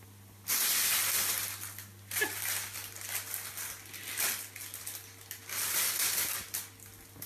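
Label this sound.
plastic bag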